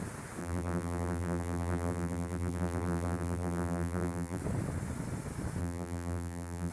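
Steady rushing, rattling noise of corn seed pouring from a seed-tender auger hose into a planter's seed hopper, mixed with wind buffeting the microphone.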